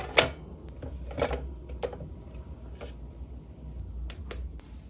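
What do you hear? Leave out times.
Small plastic clicks and taps from handling a Pococo galaxy projector as its disc tray and head are set, over a low steady hum.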